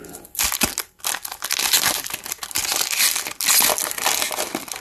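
Foil wrapper of a Mosaic basketball card pack being torn open and crinkled by hand: a quick run of sharp, irregular crinkling and tearing sounds starting about half a second in.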